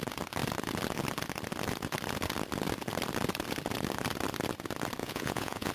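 Marble-sized hailstones pelting a tent, heard from inside: a dense, unbroken clatter of hits on the tent fabric.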